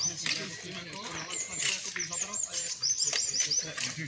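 A small songbird singing quick runs of short, hooked high chirps, three runs in all, over a low murmur of men's voices. A few sharp knocks come through, the loudest about half a second in.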